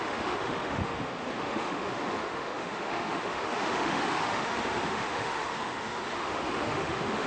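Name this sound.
ocean waves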